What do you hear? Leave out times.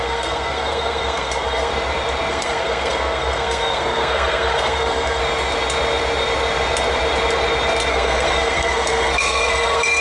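Two NYSW diesel-electric locomotives running light, their engines droning with steady held tones that grow louder as they approach.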